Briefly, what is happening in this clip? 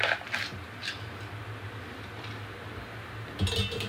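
Plastic frosting tubs and a spatula being handled on a table.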